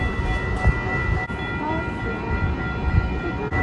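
A Calgary C-Train light-rail train approaching the platform: a steady low rumble with a thin, steady high whine over it.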